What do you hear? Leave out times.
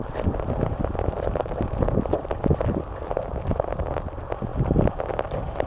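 Wind buffeting the microphone aboard a small sailboat, with scattered sharp knocks.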